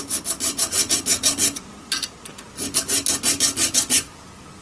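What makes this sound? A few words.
file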